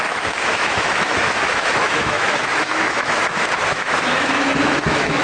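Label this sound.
crowd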